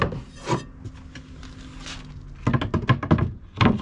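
Wooden knocks and thunks from handling a wooden drawer and sliding out a plywood pull-out board, with a quick run of knocks about three seconds in.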